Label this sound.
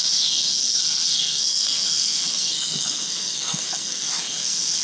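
insects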